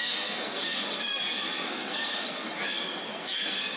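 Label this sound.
monkey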